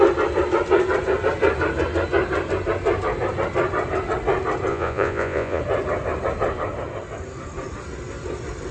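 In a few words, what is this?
model train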